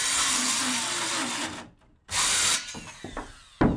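Corded circular saw cutting through a 2x4 board: one long cut of about two seconds, a brief pause, then a short second burst before the blade winds down. A single sharp knock comes near the end.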